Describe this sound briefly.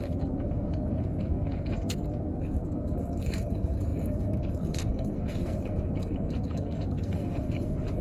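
Close-up chewing and biting of fried chicken and mashed potatoes, with scattered small clicks and scrapes of a plastic utensil in the mashed-potato cup, over a steady low hum.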